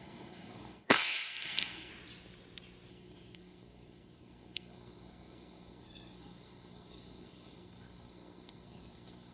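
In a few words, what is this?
rifle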